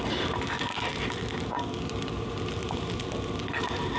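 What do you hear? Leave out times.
Food sizzling as it fries over a campfire, a steady sizzle broken by scattered crackles and pops from the fire.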